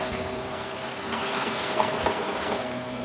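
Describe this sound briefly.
Shark Navigator upright vacuum running with its brush roll on carpet, sucking up fine dirt and grit with a crunchy crackle over its steady motor hum. The noise rises and falls in waves as it is worked back and forth, with a couple of sharp clicks as larger bits are pulled in.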